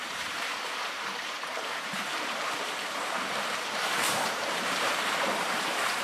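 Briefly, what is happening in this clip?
Water sloshing and splashing as African elephants wade and drink, over a continuous wash of noise.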